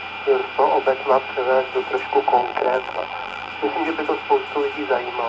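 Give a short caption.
K-PO DX 5000 CB radio receiving voice transmissions on channel 28 FM: thin, hissy speech from its speaker.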